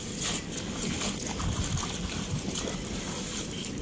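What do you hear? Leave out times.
Hands groping and squelching through wet mud and shallow water, with scattered small splashes.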